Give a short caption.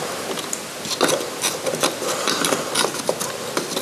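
Scattered small metallic clicks and taps of hands working on a Triumph Tiger 100 engine's fuel pipe, HT lead and spark plug cap by the carburettor; the engine is not running.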